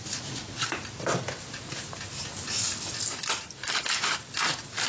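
Salt grinder being twisted, its mill grinding salt in a quick run of sharp clicks that starts about three and a half seconds in, after a few lighter clicks.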